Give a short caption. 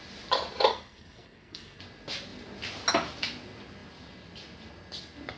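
Irregular knocks and clinks of kitchen things being handled at the counter: a small glass spice jar and a plastic bowl of seasoned raw chicken being picked up and set down.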